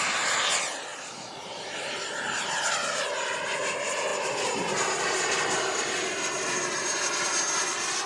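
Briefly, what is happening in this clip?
Electric ducted-fan whine of a 64mm EDF model jet (XFly T-7A Red Hawk) in flight, sweeping up and down in pitch as it passes.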